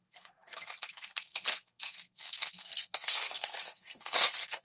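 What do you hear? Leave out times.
Foil packs of 2019 Bowman Chrome baseball cards being torn open and crinkled, with the cards handled. The sound comes in irregular bursts of tearing and crackling with short pauses between.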